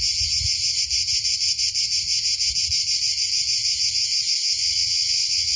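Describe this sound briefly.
Cicadas singing in a dense summer chorus.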